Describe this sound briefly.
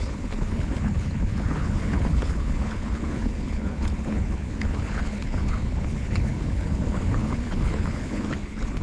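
Mountain bike riding down a dirt trail: wind buffeting a GoPro's microphone over a low rumble, with frequent short rattles and knocks from the bike over rough ground.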